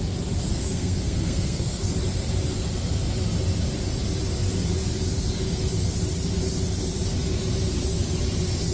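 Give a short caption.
A steady low rumble.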